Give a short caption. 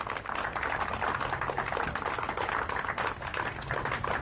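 Applause from a small crowd: a dense patter of single hand claps.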